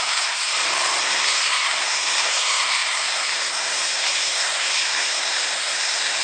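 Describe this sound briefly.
Electric demolition hammer with a wide tile chisel hammering continuously, breaking ceramic floor tiles off a concrete floor.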